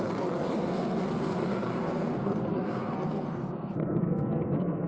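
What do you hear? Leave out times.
USAF F-16 fighter jet climbing away in afterburner: a loud, continuous jet roar.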